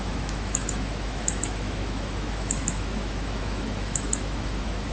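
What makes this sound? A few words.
computer mouse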